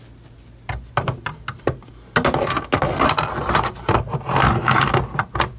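Handling noise of plastic toy horse figures and stable pieces: irregular clicks and taps starting about a second in, then a busy run of knocks and rustling for a few seconds.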